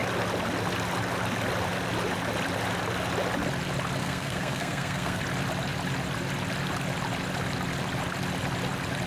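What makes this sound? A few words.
running water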